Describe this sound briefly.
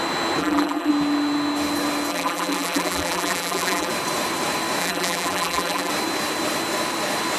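Trimming and polishing machine for LPG cylinder halves running, its chuck spinning the steel cylinder half.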